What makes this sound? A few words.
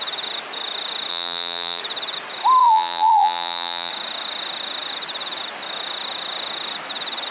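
night bird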